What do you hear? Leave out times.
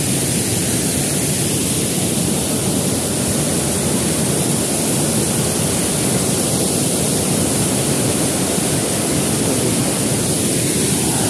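Steady rushing roar of a waterfall pouring into a plunge pool.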